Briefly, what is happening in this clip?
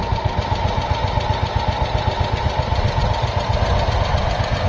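A 1953 Ransomes MG6 crawler tractor's 0.6-litre single-cylinder petrol engine idling at a standstill, with a steady, rapid beat.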